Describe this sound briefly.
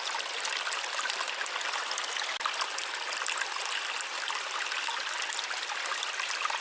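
Running water: a steady rush of splashing and trickling, with no deep rumble.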